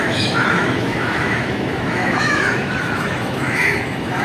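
Crows cawing over and over, short rough calls about every half second.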